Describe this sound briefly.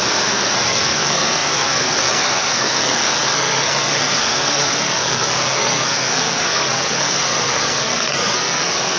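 Steady, even hiss throughout.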